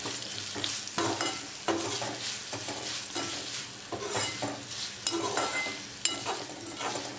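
A slotted metal spatula stirring and scraping a sizzling tempering of curry leaves, green chillies and whole spices in hot oil in a metal kadhai. The hiss of frying runs under repeated scraping strokes, with a few sharp clinks of metal on metal.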